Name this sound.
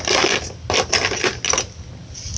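plastic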